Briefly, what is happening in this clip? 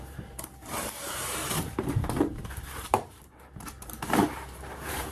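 A cardboard shipping box handled on a table: several knocks as it is picked up, turned and set down.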